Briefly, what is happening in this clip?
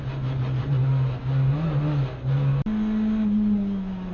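In-cabin sound of a SAIC Volkswagen Lamando GTS touring car's 2.0-litre turbocharged four-cylinder engine at racing speed. The engine note falls under braking and jumps back up at downshifts.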